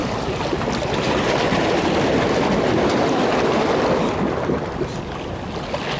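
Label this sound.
wind and waves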